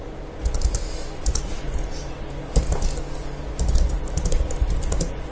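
Computer keyboard typing: an uneven run of keystrokes as a line of text is typed.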